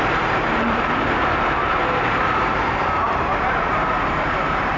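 The diesel engine of a Spartan Gladiator / Rosenbauer aerial ladder fire truck running with a steady low rumble as the truck creeps past and turns. The sound slowly fades a little.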